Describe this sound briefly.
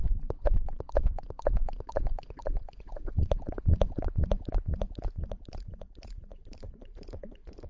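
Close-miked ASMR trigger sounds: hands and a clear handheld wand worked right at the microphone, giving dense crackling clicks.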